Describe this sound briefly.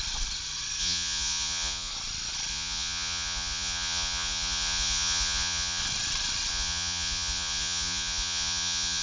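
Wind and road noise from a moving motorcycle on a wet road: a steady hiss over a low rumble.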